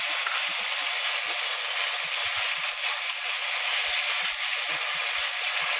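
Cubed potatoes frying in hot mustard oil in a wok: a steady sizzling hiss.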